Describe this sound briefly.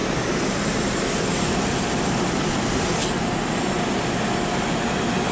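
MARTA rapid-transit train pulling into the station: steel wheels on the rails and a steady running noise, with an electric whine that falls in pitch as it slows.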